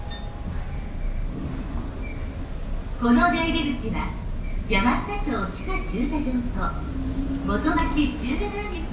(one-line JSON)
{"title": "yokohama, parking garage, announcement", "date": "2011-06-28 18:02:00", "description": "Inside the entrance of a parking garage. A repeated female automatic voice announcement.\ninternational city scapes - topographic field recordings and social ambiences", "latitude": "35.44", "longitude": "139.65", "altitude": "8", "timezone": "Asia/Tokyo"}